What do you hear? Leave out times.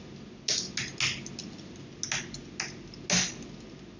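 Computer keyboard being typed on: short runs of key clicks with pauses in between as a sentence is written out.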